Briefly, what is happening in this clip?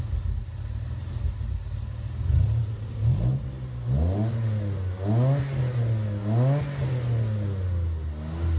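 DeLorean DMC-12's PRV V6 running through a stainless free-flow exhaust, idling steadily.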